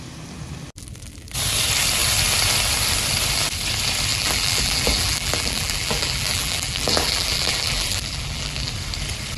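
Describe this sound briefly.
Pork sisig sizzling on a hot sizzling plate.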